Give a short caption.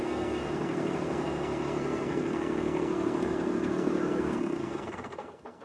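Kubota B2601 compact tractor's three-cylinder diesel engine running while its front loader lifts a log.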